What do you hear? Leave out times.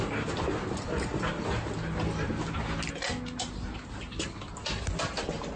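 Border collie giving a short, rising whine as it pulls on its leash.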